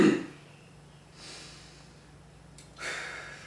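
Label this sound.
throat clearing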